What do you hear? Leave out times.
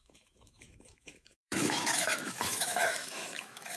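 Golden retriever eating.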